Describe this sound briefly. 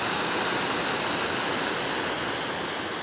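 Nabegataki waterfall's thin curtain of water pouring into its pool, a steady rushing hiss.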